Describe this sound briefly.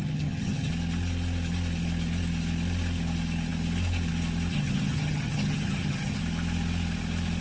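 2020 Yamaha FX SVHO jet ski's supercharged 1.8-litre four-cylinder engine idling steadily on its trailer, run out of the water with a garden hose feeding it cooling water.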